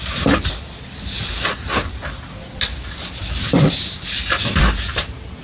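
Small clothes iron sliding and pressing over folded cotton fabric on a cloth-covered surface, faint rubbing with scattered light knocks, the loudest about five seconds in.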